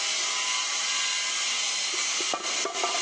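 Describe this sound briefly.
Hammer blows on a steel rod, knocking freshly cast aluminium-composite bars out of a metal permanent mould.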